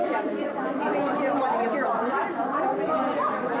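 Several people chattering at once, overlapping voices with no single clear speaker.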